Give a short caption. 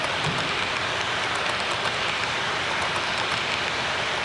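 HO scale model freight cars rolling past close by on their track: a steady rushing wheel noise with scattered light ticks.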